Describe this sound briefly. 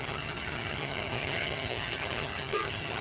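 HO-scale slot cars running steadily around a plastic slot-car track during a race, their small electric motors and wheels making a continuous mechanical whir.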